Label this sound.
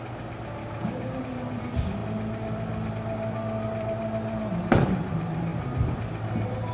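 bowling ball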